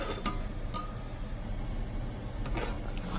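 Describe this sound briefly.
Stainless steel pot lid clinking lightly against the pot a few times.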